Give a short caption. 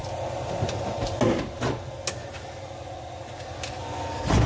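Scattered clicks and knocks of hands and tooling at a CNC milling machine as a 1/4-inch end mill is fitted.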